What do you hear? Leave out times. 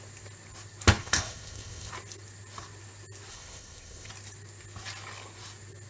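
Spoon and hand mixing wet raw meatball mixture in a plastic tub: soft squelching with irregular clicks and knocks of the spoon against the tub.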